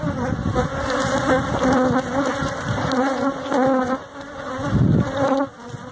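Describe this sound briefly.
Honeybees buzzing in flight around the hives, a continuous wavering hum whose pitch and loudness rise and fall as bees pass close. A few sharp knocks cut in.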